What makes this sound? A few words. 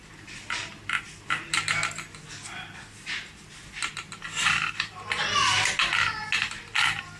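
kitchen handling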